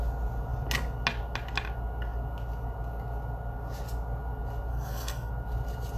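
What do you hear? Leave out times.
Scattered light clicks and taps, about a dozen at irregular intervals, over a steady low hum of room tone.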